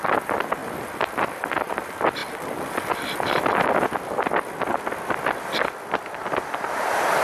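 Wind rushing over the microphone of a camera mounted on a moving recumbent trike, with rapid irregular crackles and ticks throughout. A louder rush builds near the end.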